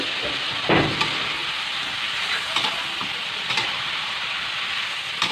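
Pork heart and liver pieces with ginger sizzling in a wok, stirred with a metal spatula that scrapes and clanks against the pan about half a dozen times over a steady sizzle, the loudest stroke about half a second in.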